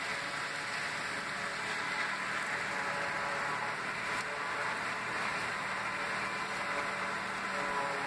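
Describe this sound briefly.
John Deere 2755 tractor's four-cylinder diesel running steadily under load while driving a forage harvester that chops dry corn stalks, a loud continuous mix of engine and machinery noise.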